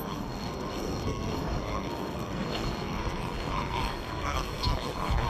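Wind rumbling steadily on the microphone while a spinning reel is wound in, its handle turning to retrieve a hooked fish.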